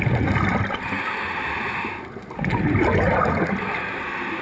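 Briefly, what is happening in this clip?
Scuba diver breathing through a regulator underwater.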